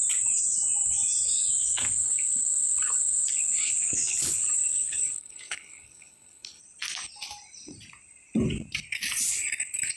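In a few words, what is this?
insects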